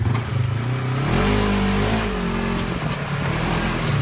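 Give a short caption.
A 2018 Polaris RZR XP 1000 side-by-side's parallel-twin engine, heard from the cab while driving a trail. It revs up and eases off over and over as the throttle is worked.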